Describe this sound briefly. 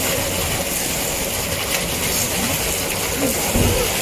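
Steady rush of running water.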